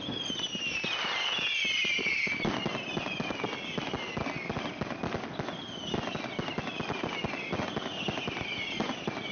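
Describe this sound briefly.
Aerial fireworks display: shells bursting in a rapid, irregular series of sharp booms and cracks.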